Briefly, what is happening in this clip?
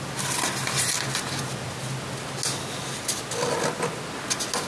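Copper tissue foil paper crinkling and crackling as it is folded and creased by hand. The sound is a run of irregular sharp crackles with softer rustling between them.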